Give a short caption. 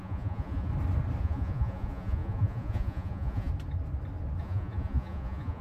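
Steady low road and engine rumble heard from inside a vehicle cruising on a freeway, with a faint steady tone above it.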